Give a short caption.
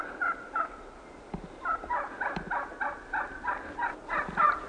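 Turkey calls.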